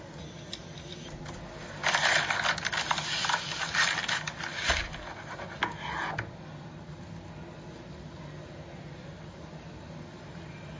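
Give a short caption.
A string of cake-making sounds.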